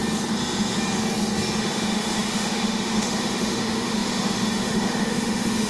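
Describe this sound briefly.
Ankarsrum stand mixer running steadily at a constant pitch as its roller kneads bread dough in the turning stainless bowl.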